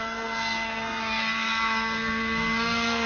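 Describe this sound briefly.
RC model aeroplane flying overhead, its motor and propeller droning steadily at one pitch.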